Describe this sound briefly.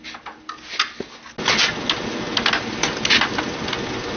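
Scattered light metallic clicks and taps of hand-fitted steel parts, a tie-rod strut and its clevis fitting, over a faint steady hum.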